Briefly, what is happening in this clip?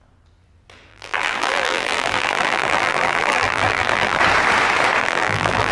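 A brief hush.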